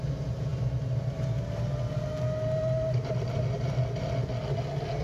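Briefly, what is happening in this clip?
Aixam Mega Truck electric utility vehicle's drivetrain heard from inside the cab while driving: a steady, rough low drone with a clacking and grinding noise, over a faint whine that sags and rises again in pitch. The owner takes the clacking and grinding for a bad gearbox noise.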